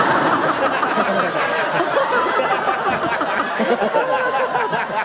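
Studio audience and cast laughing together, a dense, steady wash of many overlapping laughing voices.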